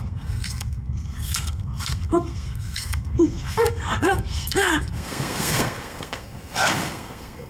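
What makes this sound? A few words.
apple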